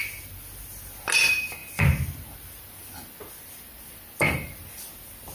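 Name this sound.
rolling pin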